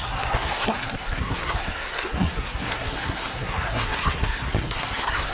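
Dragon boat paddles splashing and pulling through the water as the crew strokes, with wind buffeting the microphone.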